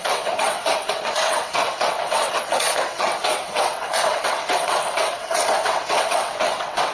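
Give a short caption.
Toy RC stunt car's motors and plastic gears rattling as it drives and spins on a hard floor.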